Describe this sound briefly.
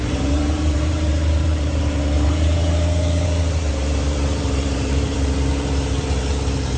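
Truck engine running and revving, its pitch dipping and rising again several times as the throttle is worked, during a winch-line recovery of a pickup stuck in a mud pond.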